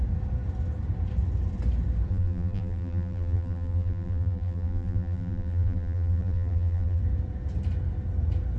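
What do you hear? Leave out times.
MTR Airport Express train running at steady speed, heard from inside the carriage: a continuous low rumble from the wheels and track, with a steady whine from the traction motors.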